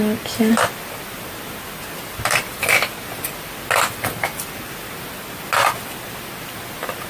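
Sharp crackles and clicks of plastic packaging being handled, coming in short scattered bursts a second or two apart.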